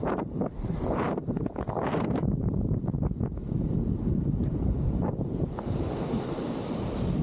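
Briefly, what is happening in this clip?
Wind buffeting the microphone over the steady rumble of a kite buggy's fat tyres rolling fast over hard-packed sand.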